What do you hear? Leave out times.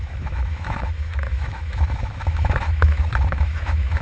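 Windsurf board moving fast over choppy water: heavy wind rumble on the boom-mounted microphone, with water rushing and the board knocking irregularly against the chop.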